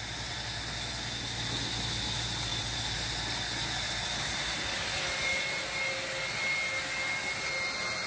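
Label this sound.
band saw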